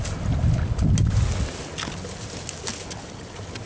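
Rustling and crackling of dry grass and roots as a rooted willow cutting is pushed by hand into soft soil, with scattered sharp crackles and a low rumble in the first second and a half.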